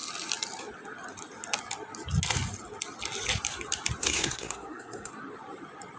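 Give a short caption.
A small plastic zip bag crinkling and rustling as it is handled and opened.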